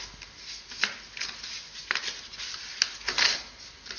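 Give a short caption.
Cardboard retail box being opened by hand: the lid slides and rubs against the box.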